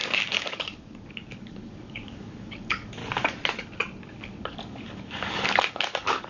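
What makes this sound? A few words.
snack wrapper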